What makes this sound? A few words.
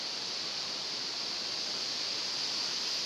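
floodwater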